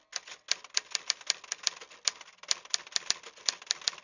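Typewriter keys striking in a quick, slightly uneven run of sharp clacks, about six a second.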